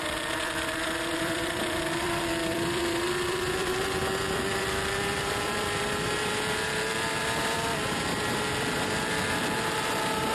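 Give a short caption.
Open-class superbike engine at racing speed, recorded on board, with wind rushing over the bike.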